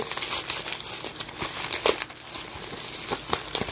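Packaging crinkling and rustling as a mailed parcel is handled and opened, with irregular crackles throughout.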